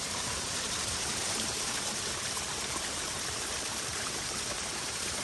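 Small creek cascading down a rocky channel: a steady rush and splash of falling water.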